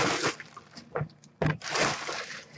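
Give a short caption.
Clear plastic packaging bag crinkling and rustling in two bursts as it is pulled open and a hoodie is taken out, with a few small clicks in between.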